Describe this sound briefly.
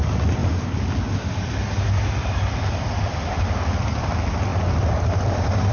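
Loud, steady rumble and rattle of an OO gauge model train running fast along the track, heard from a camera riding on the train.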